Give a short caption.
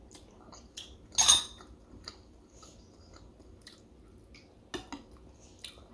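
People chewing and eating, with scattered small clicks and taps.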